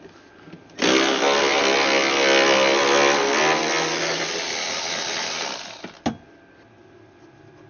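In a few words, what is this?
power ratchet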